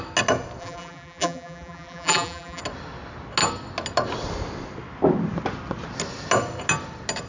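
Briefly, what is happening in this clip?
Wrench clicking and clinking on metal hydraulic fittings as they are worked tight.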